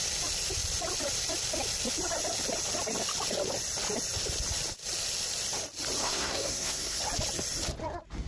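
Kitchen tap water running into a stainless steel sink as a mug is rinsed under the stream: a steady splashing hiss, broken by two brief dips about five and six seconds in.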